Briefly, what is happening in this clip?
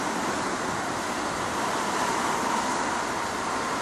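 Electric trains running past on the tracks: a steady rumble of steel wheels on rail.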